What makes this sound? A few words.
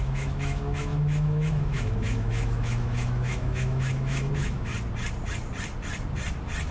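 scraping tool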